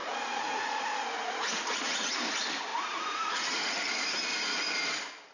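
Traxxas X-Maxx RC truck's brushless electric motor whining at full throttle as the truck strains against a tow rope hitched to a 1400 kg Lamborghini. The whine wavers in pitch and surges louder about one and a half seconds in. It cuts off near the end.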